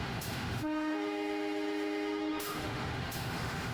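Diesel locomotive horn (KAI CC 203) sounding one blast of about two seconds, a chord of several notes, starting about a second in, over the rumble of the train.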